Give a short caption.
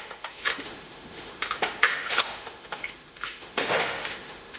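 AK-pattern rifle being handled.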